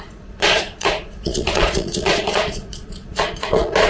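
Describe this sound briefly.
Two steel spatulas chopping banana into ice cream on a frozen steel cold plate.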